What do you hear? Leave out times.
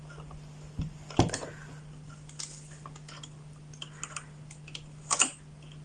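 Hand-cranked plastic circular knitting machine turned slowly through its cast-on round: irregular, sparse clicks and clacks from the needles and crank, with pauses between them. A faint steady low hum lies underneath.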